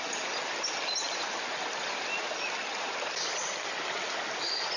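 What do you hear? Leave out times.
Steady rush of running water, with short high bird chirps scattered throughout.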